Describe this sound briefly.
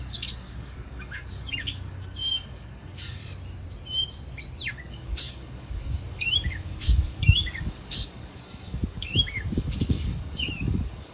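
Northern mockingbird singing: a fast run of varied short chirps and down-slurred whistled notes.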